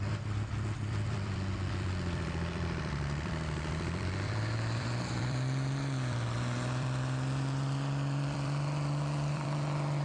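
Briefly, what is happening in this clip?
John Deere farm tractor's diesel engine at full throttle pulling a weight-transfer sled under heavy load.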